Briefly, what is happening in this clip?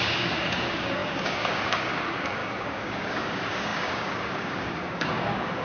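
Live ice hockey play in a rink: a steady wash of skates scraping the ice and faint crowd murmur, with a few sharp knocks of sticks and puck.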